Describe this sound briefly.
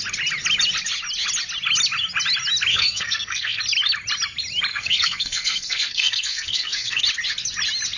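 Dense, continuous chorus of many small songbirds chirping and twittering over one another, with quick high chirps and short whistles and no pause. It is a mixed-species bird-lure recording of 'noisy birds' (burung ribut), played to draw wild birds in.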